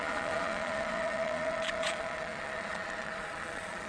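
Pesa Gama 111Eb electric locomotive pulling away with its train, a steady hum of several held tones that fades slowly as it recedes. Two short clicks come about two seconds in.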